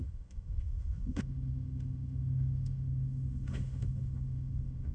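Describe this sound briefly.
Bass boat's electric bow-mounted trolling motor running.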